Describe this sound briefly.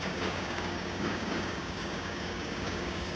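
Liebherr R960 demolition excavator's diesel engine running steadily under working load as its long-reach front tears into the building's concrete and steel, with crunching, scattered knocks of debris and a higher tone coming and going.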